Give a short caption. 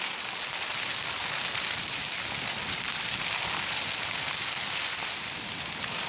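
Dry tall prairie grass burning along an advancing flame front: a steady hissing crackle dotted with many small pops.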